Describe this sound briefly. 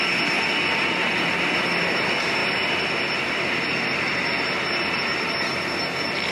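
Amtrak bilevel passenger cars rolling past on the rails.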